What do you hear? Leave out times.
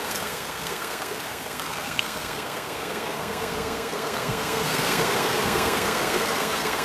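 Small waves breaking and washing up a sandy shore.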